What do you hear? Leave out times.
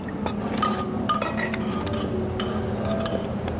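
Spoons clinking and scraping against stone-black earthenware soup bowls, a run of short sharp clinks, some with a brief ring, as the last of the soup is scooped up.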